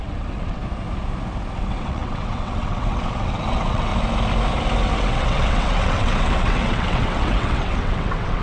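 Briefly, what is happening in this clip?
DAF articulated truck with a curtainsider trailer driving slowly past close by, its diesel engine running at low speed.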